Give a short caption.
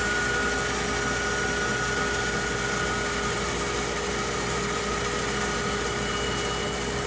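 A motor or engine running steadily at an even pace, with a constant hum.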